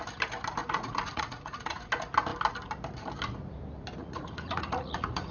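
A spoon clinking rapidly against the inside of a drinking glass as a cherry drink mix is stirred into water, with many quick ticks a second and a short pause about three and a half seconds in.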